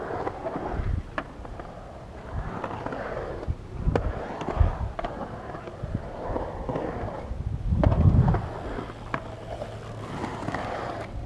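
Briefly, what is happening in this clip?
BMX bike riding a concrete skatepark bowl: tyres rolling on the concrete in swelling rushes.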